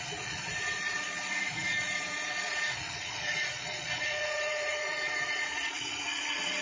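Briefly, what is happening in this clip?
CNC wood lathe with a carving spindle cutting a pattern into a turning wooden baluster.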